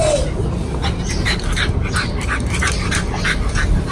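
A small dog whines briefly at the start, then makes a quick, even run of short soft sounds, about five a second.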